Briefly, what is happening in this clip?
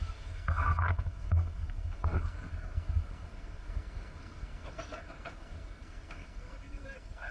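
Radio-controlled rock crawlers working over granite rock.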